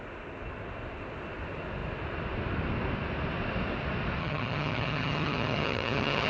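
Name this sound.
jet airliner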